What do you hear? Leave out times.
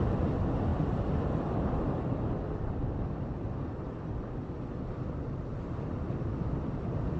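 Ocean waves breaking over boulders on a rocky shore.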